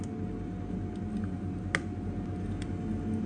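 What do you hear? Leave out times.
Sharp clicks and light taps of kitchen utensils, a plastic egg slicer and a metal server handling boiled egg on a plate, over a steady low hum with a faint constant tone.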